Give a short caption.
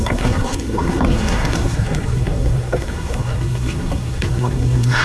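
Spinning reel being cranked from a kayak while fighting a hooked fish, over a steady low hum.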